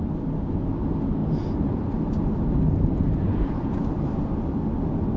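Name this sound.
car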